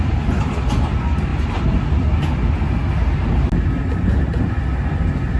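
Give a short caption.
Inside a moving passenger train: a steady low rumble of the wheels on the rails, with occasional clicks.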